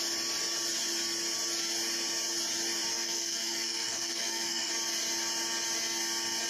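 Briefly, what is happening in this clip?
AOKE CNC flatbed cutter plotter running, its cutting head working across a cardboard sheet: a steady mechanical hum with a high whine over it.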